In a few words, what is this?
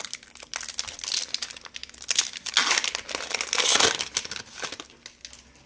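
card pack wrapper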